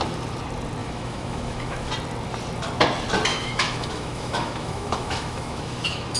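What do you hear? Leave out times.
Dishes and utensils clinking and knocking now and then, over a steady low hum.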